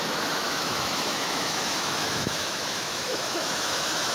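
Fast-flowing floodwater rushing down a street: a loud, steady rush of water.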